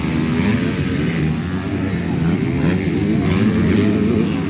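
Several motocross bikes racing, their engines revving up and down through the gears, several overlapping at once.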